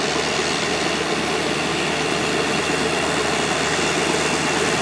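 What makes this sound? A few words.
tractor engine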